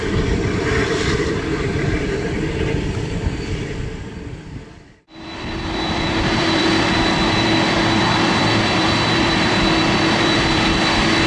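Boeing 747-400's four General Electric CF6-80C2 turbofans running at taxi power: a steady jet whine over a low rumble. It fades out about four and a half seconds in and comes back a little louder, with a clear high whistle and a steady low hum.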